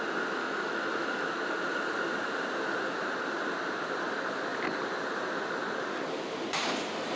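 Steady hum and hiss inside an R179 subway car as the train comes to a stop at the station, with a light click about four and a half seconds in and a louder, sharp clatter near the end as the doors open.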